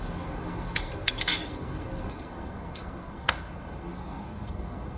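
Porcelain tea bowls and cutlery clinking against a glass tabletop: a handful of sharp clinks, bunched together about a second in with the loudest just after, then two more around three seconds in, over a low steady room hum.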